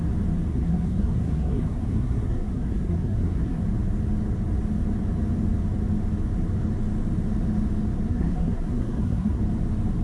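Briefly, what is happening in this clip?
Steady road noise heard from inside a car cruising on a highway: low tyre roar and engine rumble.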